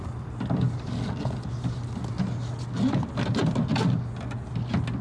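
Corrugated sewer hose and its plastic end fitting rustling and scraping as they are pushed into a plastic Valterra E.Z. Hose Carrier tube, with a run of louder knocks and scrapes about two and a half to three and a half seconds in. A steady low hum sits underneath.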